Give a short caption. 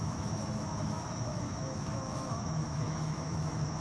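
Crickets trilling in a steady, high-pitched chorus over low background noise.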